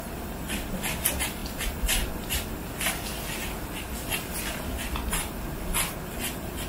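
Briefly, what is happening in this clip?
Kittens lapping and eating from a plastic plate.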